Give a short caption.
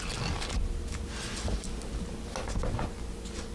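Plastic binder sleeve pages rustling and crinkling as a trading card is slid into a pocket and the pages are turned, with scattered sharp clicks and taps. A faint steady hum runs underneath.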